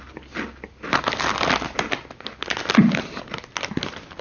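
A crunchy corn cheese puff being chewed, then a plastic snack bag crinkling as it is picked up and handled. One loud bump comes about three seconds in.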